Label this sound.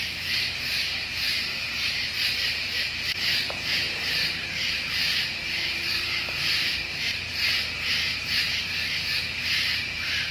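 insects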